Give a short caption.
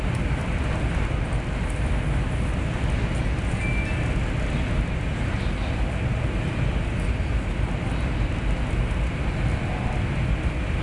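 Cabin noise inside a Taiwan High Speed Rail 700T bullet train cruising at speed: a steady, loud low rumble of wheels on rails and rushing air that holds even throughout.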